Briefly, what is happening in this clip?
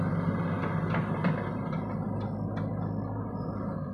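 Diesel engines of a JCB 3DX backhoe loader and a loaded truck running hard while the loader's bucket pushes the truck out of the mud.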